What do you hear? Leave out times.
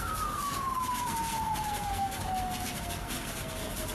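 A paintbrush scratching and rubbing across canvas paper in short strokes.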